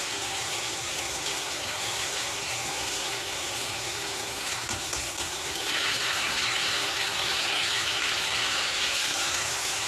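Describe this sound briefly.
Chicken drumsticks sizzling in oil in a nonstick frying pan.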